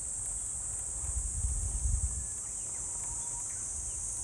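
A steady, high-pitched insect chorus from summer woodland, unbroken throughout, over a low rumble.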